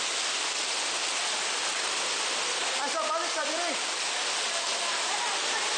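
Spring water spilling from a limestone overhang into a pool, a steady splashing rush. Voices are heard briefly about halfway through.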